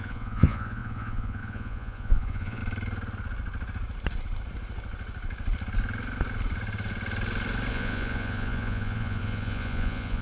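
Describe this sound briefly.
Suzuki DR650's single-cylinder engine running at low speed as the motorcycle rolls over a rough dirt and gravel track.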